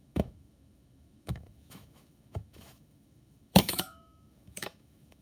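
A plastic lunch tray and metal cutlery being set down on a bed: about five separate knocks and taps, the loudest a little under three and a half seconds in with a brief metallic ring after it.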